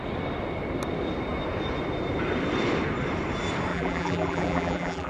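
Boeing 747 freighter's four jet engines running as it rolls along the runway: a steady roar with a high fan whine over it, swelling about halfway through and cutting off sharply near the end.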